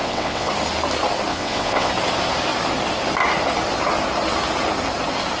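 Meatballs and chili paste sizzling steadily in a wok under a heap of fresh greens, with a few sharp clacks of the spatula against the pan; the loudest comes a little past halfway.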